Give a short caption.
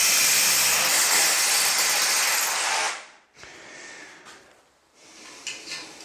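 Cordless drill boring into pumice-block masonry through a metal drywall profile for wall plugs.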